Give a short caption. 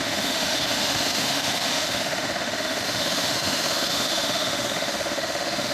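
Gravity-feed paint spray gun hissing as it sprays white paint onto a bus body panel, over a steady motor hum.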